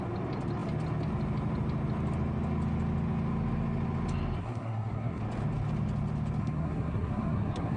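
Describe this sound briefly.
Semi truck's diesel engine heard from inside the cab while the truck drives on the highway.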